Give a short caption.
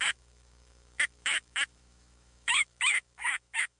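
Frog croaking: runs of short, quick calls.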